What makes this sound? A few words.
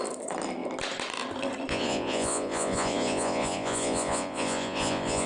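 marbles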